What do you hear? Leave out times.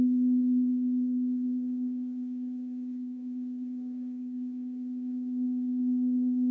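Unboxed loudspeaker driver, acting as a dipole, playing a steady low pure tone as it is turned.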